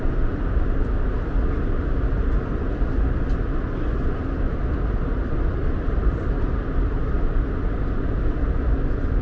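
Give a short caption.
AREX all-stop commuter train running at speed, heard from inside the carriage: a steady, deep rumble of wheels and motors.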